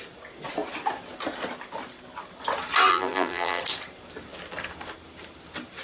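Silicone baking mat being laid out and smoothed flat on a kitchen worktop: scattered soft knocks and rustles, with one louder rustle about two and a half seconds in.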